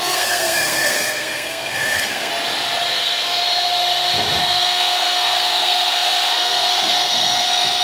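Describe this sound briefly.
Vertical panel saw's motor running with a steady whine.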